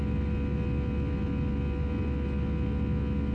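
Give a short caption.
Airliner cabin noise in flight: a steady, loud drone of engines and rushing air, with several steady whining tones over it.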